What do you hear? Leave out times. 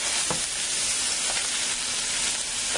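Ground beef sizzling as it fries in hot cooking oil in a stainless steel frying pan.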